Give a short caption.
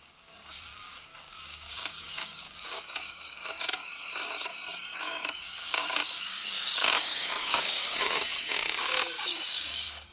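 Small electric motor and gearbox of a remote-control toy pickup truck whirring as it drives over gravel and dirt, with scattered clicks from the wheels on the grit.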